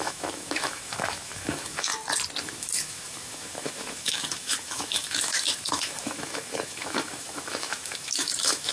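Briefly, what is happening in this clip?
Close-miked eating of chicken feet in curry sauce: irregular small crunches, clicks and crackles of biting and chewing the skin and cartilage off the bones, coming off and on throughout.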